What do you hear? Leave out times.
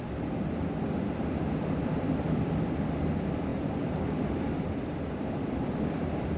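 Steady road noise of a car driving: tyre and engine drone with a low hum, unchanging throughout.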